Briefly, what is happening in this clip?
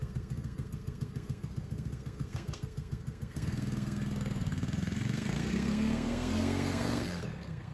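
Lifan 125 single-cylinder four-stroke engine in a Honda CT70 minibike idling with an even beat.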